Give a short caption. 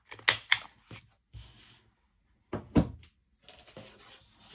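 A Kadomaru Pro corner rounder punching the corners of a paper picture.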